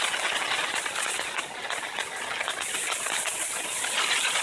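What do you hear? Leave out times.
Firecrackers popping: scattered sharp cracks at an irregular pace, a dozen or more, over a faint hiss.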